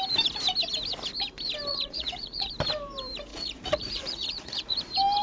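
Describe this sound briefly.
A brood of young chicks peeping constantly: a dense chorus of shrill, rapid cheeps.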